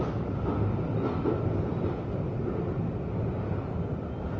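Passenger train rolling slowly along a station platform, heard from a carriage window: a steady rumble with a faint steady whine and a few light knocks about a second apart.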